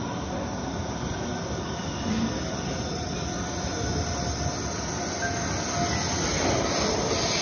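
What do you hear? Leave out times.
Metro train pulling in along the platform and braking, its running noise growing louder.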